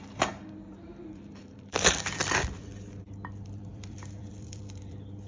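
A single click, then a short loud crunching noise about two seconds in, followed by a few faint clicks, over a low steady hum.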